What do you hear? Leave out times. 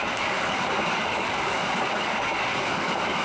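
KA Argo Wilis passenger train: its diesel locomotive sounds two horn blasts.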